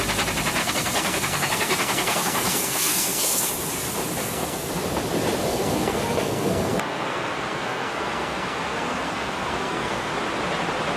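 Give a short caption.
Steam locomotives working a train, a dense, steady rush of exhaust and running noise.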